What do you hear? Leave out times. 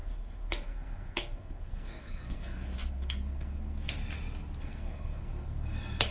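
Torque wrench on the idler pulley bolts of a Subaru EJ25 engine giving sharp clicks as it reaches its set torque of about 28.8 ft-lb.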